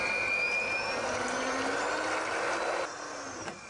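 Krups electric hand mixer running at top speed, its beaters whisking egg whites in a plastic bowl to stiff peaks for meringue. A steady motor noise with a high whine that rises slowly in pitch; the sound drops to a lower level about three seconds in.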